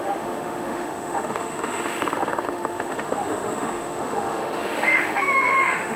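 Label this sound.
rooster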